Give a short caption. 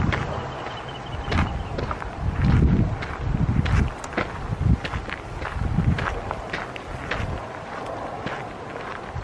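Footsteps of a person walking on a dirt and gravel trail, a steady run of crunching steps.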